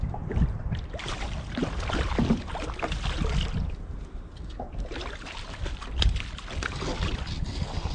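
Water lapping and sloshing against a small aluminium boat, with wind rumbling on the microphone. The rushing comes in two long swells, with a few sharp knocks.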